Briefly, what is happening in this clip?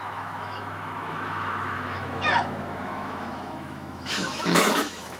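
Sound of a played-back video clip.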